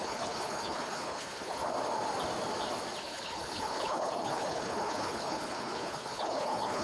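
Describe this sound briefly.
Outdoor wind ambience.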